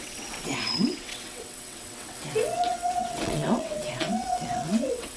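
A dog whining: a short whine about half a second in, then a long drawn-out, wavering whine lasting about two and a half seconds.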